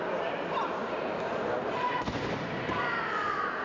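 Ju-jitsu competitor thrown onto the competition mat, landing with a single heavy thud about two seconds in, over steady chatter in a large sports hall. A raised voice calls out shortly after the landing.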